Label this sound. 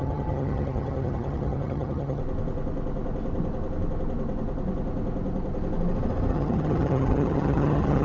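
bus engine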